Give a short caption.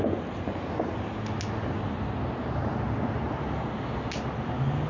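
Distant fireworks going off, heard as a few sharp pops and crackles over steady traffic and street noise.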